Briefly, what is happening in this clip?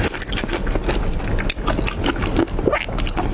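Close-miked eating of garlic cloves and chili-sauce marinated shrimp: wet chewing, crunching and lip smacks, a dense run of small clicks and squelches throughout.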